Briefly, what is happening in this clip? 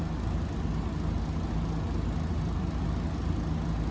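Noisy ride inside a 2013 Karsan Avancity S Plus articulated city bus: a steady low engine and road rumble throughout.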